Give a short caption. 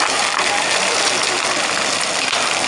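Campfire burning under cooking pans: a steady hiss with scattered crackles and a few sharper pops.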